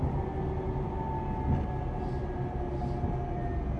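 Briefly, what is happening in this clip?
Adtranz GT6N tram's electric traction drive whining over a low running rumble.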